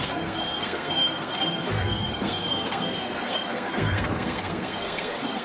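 Industrial metal stamping press cycling, with a low thud about every two seconds over steady factory machine noise and a thin high whine.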